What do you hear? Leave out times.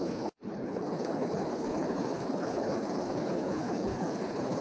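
Fast river rapids rushing over rocks, a steady even rush of water.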